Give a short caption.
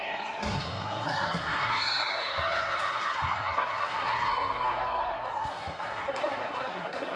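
Volleyball rally in a large gym.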